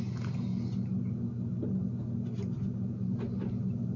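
A brief airy slurp as whisky is sipped from a tasting glass, followed by a few faint mouth clicks, all over a steady low hum in the room.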